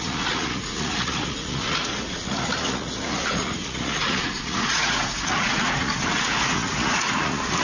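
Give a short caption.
Claas 55 small square baler at work behind a tractor: tractor engine running and the baler's pickup and plunger mechanism clattering steadily, with regular knocks as it packs straw.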